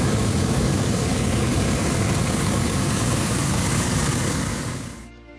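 Hot air balloon's propane burner firing, a loud steady blast with a deep rumble that stops about five seconds in, dying away quickly.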